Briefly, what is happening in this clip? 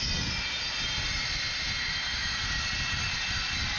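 Electric saw cutting steel, a loud steady high whine over a grinding rush.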